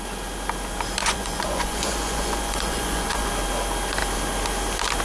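Handling noise of a handheld video camera: scattered small clicks and taps over the camera's faint steady hum, with a short cluster of clicks near the end.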